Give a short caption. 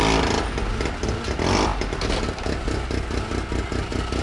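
Engine running nearby with a steady, rhythmic firing beat.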